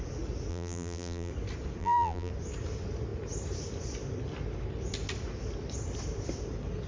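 A monkey's single short coo call, arched in pitch (rising then falling), about two seconds in, over near-silent ambience with faint leaf rustles and a few light clicks.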